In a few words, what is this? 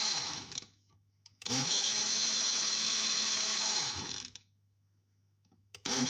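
blender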